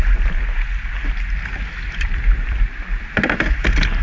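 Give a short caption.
Wind buffeting the microphone with a steady low rumble, over small waves lapping against a kayak hull.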